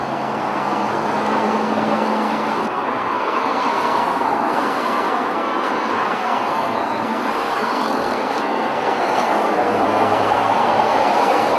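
Road traffic passing on the street: a steady rush of tyre and engine noise that swells as vehicles go by, twice, with a low engine hum early on and again near the second swell.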